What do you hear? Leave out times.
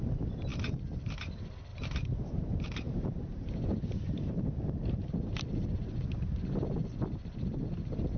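American bison herd running in a stampede.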